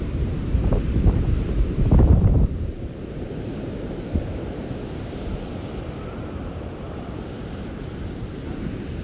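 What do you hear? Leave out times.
Storm surf crashing and washing up the beach, with strong wind buffeting the microphone.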